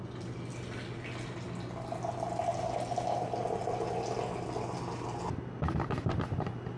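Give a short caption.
Coffee poured from a French press into a mug.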